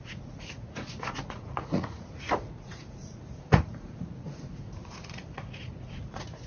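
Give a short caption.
Sheets of paper in a handmade project booklet being handled and turned.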